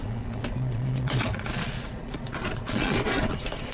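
Cardboard shipping box being handled and turned over on a table: a few sharp knocks, then a scraping rustle about three seconds in, over a low steady hum.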